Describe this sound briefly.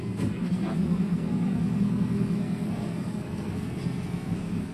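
Ride inside a moving bus: the engine drones steadily, its pitch shifting as the bus changes speed.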